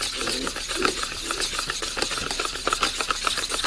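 Plastic spoon stirring a thick gelatin, water and glycerin mixture in a plastic cream-cheese tub: quick, light, irregular scrapes and clicks of spoon against tub.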